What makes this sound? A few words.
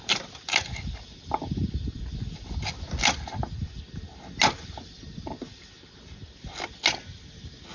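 knife cutting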